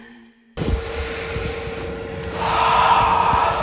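A man breathing close to a phone microphone outdoors, with one louder breath about three seconds in, just before he speaks. A faint steady hum runs under it. Before that there is a moment of dead silence at an edit.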